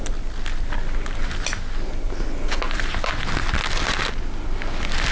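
Scattered small clicks, then a crinkling rustle of packaging handled close to the microphone.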